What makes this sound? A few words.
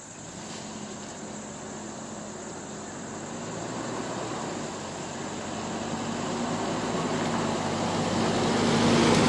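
vehicle engine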